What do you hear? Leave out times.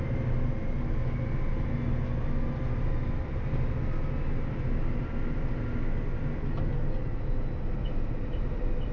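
Tractor engine running under load, heard from inside the cab while driving along the road.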